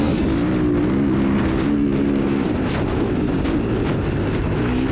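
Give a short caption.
KTM 450 dirt bike's single-cylinder four-stroke engine running hard, its revs rising and falling continually as it is ridden at speed over sand dunes.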